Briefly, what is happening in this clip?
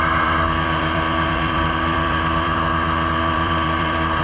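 Snowmobile engine running steadily while under way.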